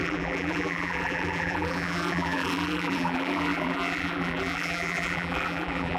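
TVR sports car doing stunt spins: its engine revs up and down again and again, quick rises and falls in pitch that are strongest in the middle, over the steady squeal and scrub of tyres spinning in smoke.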